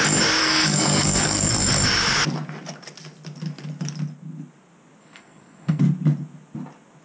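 Electric demolition hammer chiselling into brickwork, running for about three seconds and then stopping abruptly. Then scattered knocks and clinks of loose brick pieces being pulled out and handled, loudest in a cluster about six seconds in.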